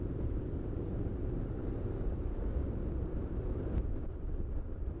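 Triumph Street Scrambler 900's parallel-twin engine running through a Zard aftermarket exhaust, cruising at a steady throttle. A short sharp click about four seconds in.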